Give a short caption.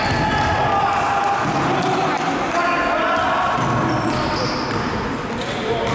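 Live basketball play: the ball bouncing on the court, sneakers squeaking as players run and cut, and players' voices calling out.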